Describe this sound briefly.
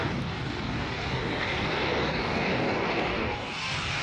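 Boeing 777 airliners coming in low to land: the rushing roar of their GE90 turbofans, with whining tones that glide in pitch as each aircraft passes. Three landings are spliced together.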